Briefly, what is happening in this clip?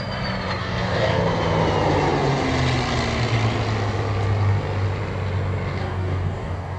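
Heritage Flight formation of an F-22 Raptor, an F-16 and a P-51 Mustang flying past.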